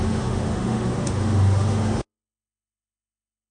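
A low, steady hum with faint background noise that cuts off abruptly to complete silence about two seconds in.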